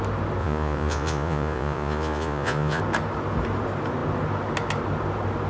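Scattered sharp plastic clicks and taps from a small pink toy camera being handled and turned over in the hands, about eight in all, some in quick pairs, over a steady low hum.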